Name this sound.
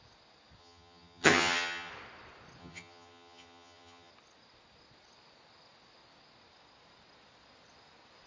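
revolver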